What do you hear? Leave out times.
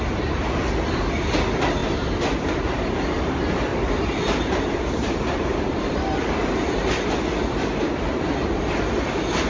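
R68A subway cars departing a station and passing close by: a loud, steady rumble of steel wheels on the rails, broken by repeated sharp clacks as the wheels cross rail joints.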